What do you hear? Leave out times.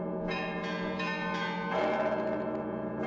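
Russian Orthodox belfry bells ringing in a repeating pattern.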